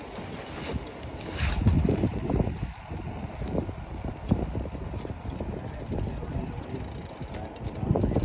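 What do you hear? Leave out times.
Wind buffeting the microphone in gusts during a snowstorm, over the mechanical clicking of a fishing reel being cranked as a hooked fish is reeled in.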